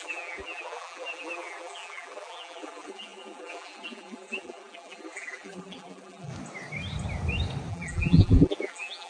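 Many short bird chirps over a steady outdoor hiss. About six and a half seconds in, a gust of wind buffets the microphone for about two seconds with a loud, low rumble.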